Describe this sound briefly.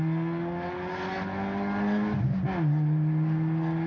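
Fiat Punto 75 ELX's four-cylinder petrol engine running with no mufflers on the exhaust, loud inside the cabin as the car is driven. The revs climb and drop back several times.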